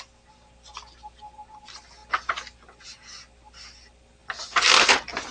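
Paper rustling and light handling taps as the pages of an old notebook are turned and handled, with one louder rustle about four and a half seconds in.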